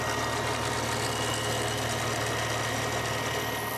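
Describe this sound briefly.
CNC milling machine spindle starting up and running with a steady whine while a 2-flute 13/16 inch end mill cuts a counterbore into a 15 series 8020 aluminum extrusion, with constant cutting noise.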